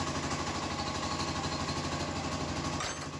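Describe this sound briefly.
Small single-cylinder diesel engine (Platinum 7.5 hp) running steadily with a fast, rattly knock.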